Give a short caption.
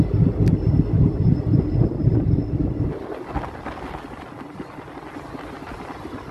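Passenger train running over the rails with a steady rattle and rumble.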